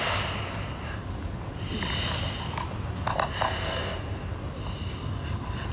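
A person's quiet breathing and sniffs: two short breaths, about half a second and one and a half seconds in, then a few soft clicks.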